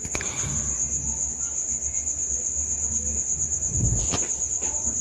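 A cricket trilling steadily at a high pitch, over the low rumble of potatoes boiling in a covered kadai on a gas stove.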